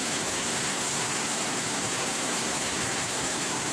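Waterfall and whitewater rapids on a river, rushing loudly and steadily, water crashing over a rock ledge below a dam.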